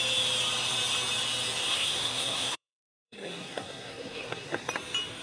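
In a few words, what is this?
metal clinks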